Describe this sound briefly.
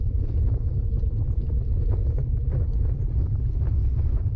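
Loud wind buffeting the microphone of a camera on a moving bicycle, a steady low roar, with scattered light knocks and rattles from the ride.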